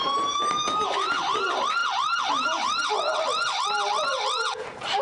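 Siren sounding: a slow rising wail that switches about a second in to a fast yelp of about three to four whoops a second, which stops shortly before the end.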